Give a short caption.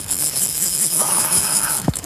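Fly reel's click drag buzzing as a hooked fish pulls line off.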